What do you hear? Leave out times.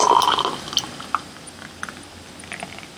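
Thick smoothie pouring from a blender jug into a ceramic mug.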